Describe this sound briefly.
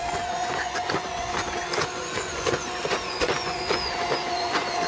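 Four-legged hydraulic walking robots (Boston Dynamics Spot) running, with a steady mechanical whine from their power units and many irregular sharp clicks from the legs and feet.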